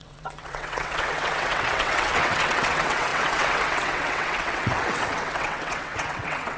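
An audience in a lecture hall applauding. The clapping starts about half a second in, is at full strength within a second, holds, then dies away near the end.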